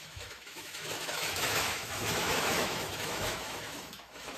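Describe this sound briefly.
Packing paper rustling and crinkling in a cardboard box as glassware is unwrapped.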